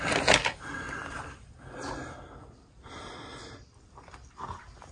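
A hiker breathing hard, with three long breaths, after sharp scuffs and knocks of shoes or poles against rock in the first second.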